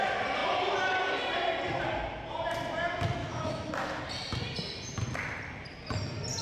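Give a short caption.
A basketball bouncing on a hardwood gym floor as a player dribbles before a free throw.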